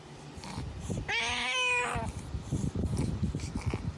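Domestic cat giving a single meow of about a second, a little under halfway in, followed by a run of soft low thumps.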